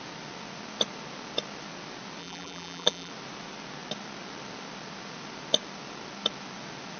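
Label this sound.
computer mouse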